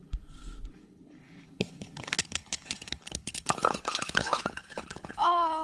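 A firewood round rolling over ice and crashing into upright firewood pins, a rapid run of crackling clicks and wooden knocks as the pins topple. Near the end a person's voice gives a long exclamation that falls in pitch.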